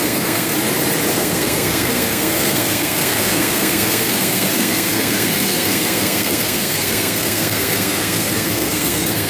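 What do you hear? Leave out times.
Märklin H0 model BR 74 steam locomotive running steadily with its freight wagons, a continuous electric-motor hum and the rolling noise of wheels on model track.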